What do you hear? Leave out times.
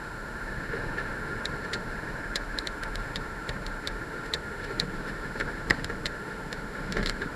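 Yamaha 660 single-cylinder trail motorcycle running steadily along a rough gravel track.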